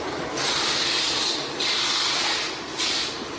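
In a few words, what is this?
metal workshop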